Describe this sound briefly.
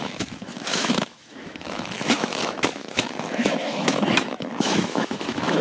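A shovel scraping and shoving frozen snow and ice chunks, a run of irregular crunching scrapes as a fishing hole in the ice is buried over.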